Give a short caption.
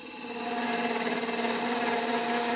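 Wood lathe spinning a cherry-wood workpiece while a turning tool cuts it, shaping the base: scraping of the tool on the wood over a steady hum from the machine.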